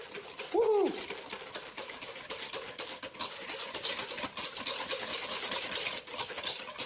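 Wire whisk beating an egg-and-yogurt batter in a stainless-steel bowl: rapid, steady scraping and clinking strokes against the metal. A short falling voice sound cuts in about half a second in.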